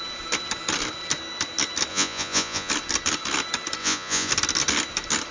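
Electric hand mixer running steadily, its wire beaters whipping egg-white cooked frosting in a stainless steel double-boiler pot and clicking and clattering against the metal sides many times. The frosting is still being beaten toward spreading consistency.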